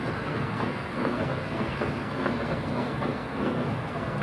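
Engine of the lifting crane running steadily, a low drone, while it holds the suspended locomotive boiler.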